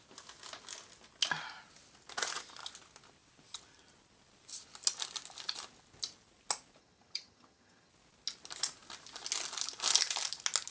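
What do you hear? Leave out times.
Paper towel roll being handled.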